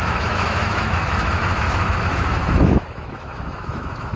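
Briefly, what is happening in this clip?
IC Bus school bus engine idling steadily.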